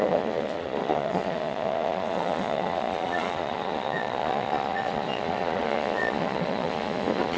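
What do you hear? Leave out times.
A JR East 701 series (5500 subseries) electric train running between stations, heard from inside the car: a steady rumble of wheels on rail and track joints, with the whine of its GTO-inverter traction motors. A few of the whine tones slowly rise in pitch.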